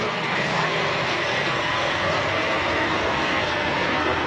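Battery-powered ION electric ice auger running steadily as its blades cut a hole down through lake ice.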